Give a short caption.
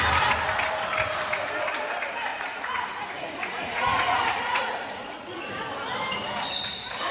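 Basketball being dribbled and bouncing on a hardwood gym floor, with players and spectators calling out in a large, echoing gym.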